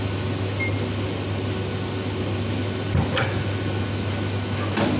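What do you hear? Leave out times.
Zipper-tape welding machine humming steadily, with clicks and rustling from handling the zipper and fabric.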